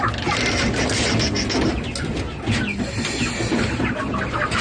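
Scratchy rustling and light clicks of animals moving about on and under a wire-mesh cage floor, with faint hen clucks now and then.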